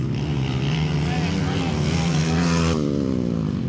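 Motocross dirt bike engines racing on the track, revving with their pitch rising and falling over a steady drone.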